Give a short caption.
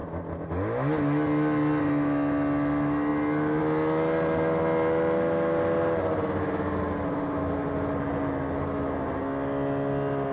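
Arctic Cat snowmobile engine heard from the rider's seat: running low.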